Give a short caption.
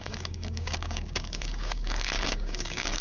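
Foil wrapper of an Upper Deck SP Authentic hockey card pack crinkling and tearing as it is ripped open by hand.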